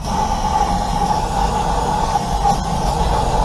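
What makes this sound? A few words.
aerosol spray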